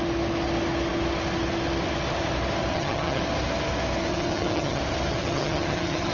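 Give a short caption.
CAT 308E2 mini excavator's diesel engine running steadily under hydraulic load, with a constant hum over the engine noise as the boom and Rototilt tiltrotator move the bucket.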